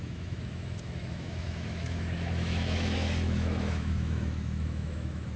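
A motor vehicle's engine hums steadily. It swells as the vehicle passes, loudest about two and a half to three and a half seconds in, then fades.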